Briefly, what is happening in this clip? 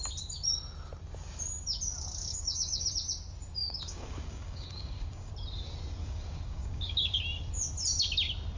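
Several songbirds singing at once: chirps and quick trills of rapidly repeated notes, over a steady low rumble.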